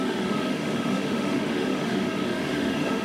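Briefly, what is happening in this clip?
Forging press running with a steady roar and a constant whine while red-hot steel is squeezed between its dies.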